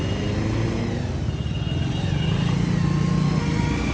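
Bajaj Pulsar 150 motorcycle's single-cylinder engine running on the move, a steady low drone, amid road traffic.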